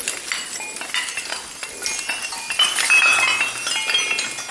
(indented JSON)
{
  "title": "Differdange, Luxembourg - Industrial sheep",
  "date": "2016-03-28 13:05:00",
  "description": "In an abandoned iron underground mine, chains and hooks are pending. I'm playing softly with it. This makes the noise of a flock of sheep. Metaphor is industrial sheep.",
  "latitude": "49.50",
  "longitude": "5.86",
  "altitude": "396",
  "timezone": "Europe/Luxembourg"
}